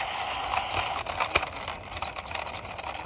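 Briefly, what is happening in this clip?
Toy double-decker bus being pushed along a concrete ledge.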